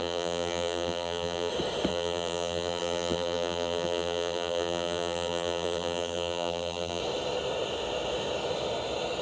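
Dental lab rotary handpiece spinning a bur and grinding pink PMMA acrylic gum material: a steady motor whine over grinding hiss, with a few faint ticks.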